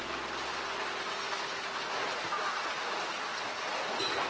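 Steady rush of running water, with a light knock about four seconds in.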